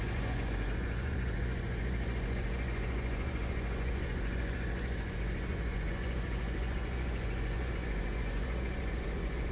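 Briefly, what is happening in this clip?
Diesel tractor engine and the tow-behind compost windrow turner it drives running together in a steady, unchanging drone, with the turner's rotor churning through compost.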